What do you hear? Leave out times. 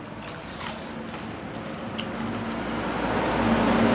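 Eating with the fingers: soft clicks and mouth sounds as rice and tempe are gathered from a plate and bitten.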